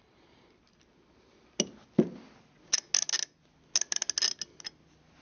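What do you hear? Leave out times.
Chrome steel hand tools handled and set down on a cloth-covered table.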